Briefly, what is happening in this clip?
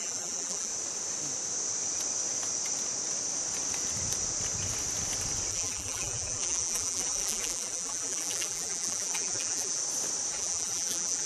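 Chorus of insects chirring steadily in a single high, shrill band.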